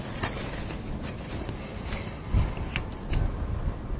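Gloved hand working around the camshaft position sensor beside the cam belt: light rustles and small clicks, with one sharp click about three seconds in.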